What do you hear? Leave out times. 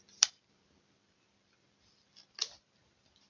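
A few light clicks and taps from handling embroidery floss skeins, in near silence.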